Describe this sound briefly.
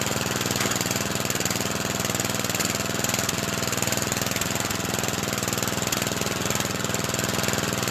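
Ride-on lawn mower engine starting straight away.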